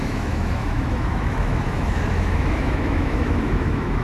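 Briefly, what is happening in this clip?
Street traffic.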